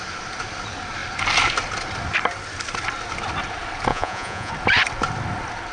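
Bicycle rolling along a street: steady tyre and wind noise with scattered small rattles and knocks from the bike, and two brief louder rushes of noise about a second and a half and four and a half seconds in.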